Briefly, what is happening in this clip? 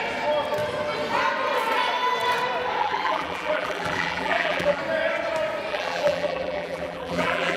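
Basketball bouncing and being dribbled on a hardwood gym floor, with many overlapping voices of players and spectators ringing in the hall.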